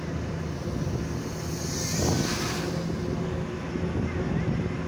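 Bus engine running steadily as the bus drives along, with road and wind noise coming in through an open window. A brief louder rush of noise comes about two seconds in.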